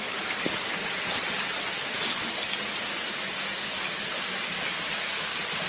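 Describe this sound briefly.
A small woodland stream trickling and splashing over rocks.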